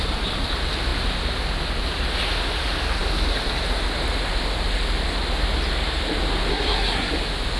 In the temple plaza, Birdsong, Traffic Sound, Sound of the waves